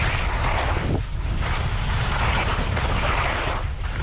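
Skis scraping and hissing through chopped-up snow in a run of turns, the hiss swelling with each turn and dipping briefly a little past a second in and again near the end, over heavy wind buffeting on the camera microphone.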